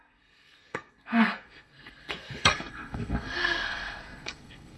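A person sucking air in through bared, clenched teeth in a breathy hiss about three and a half seconds in, after a short gasp and a few small clicks. The breathing comes from a mouth burning from ghost pepper wings.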